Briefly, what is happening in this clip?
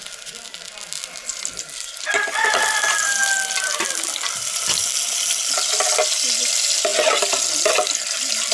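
Food sizzling as it fries in a pan, with short clinks and scrapes of stirring.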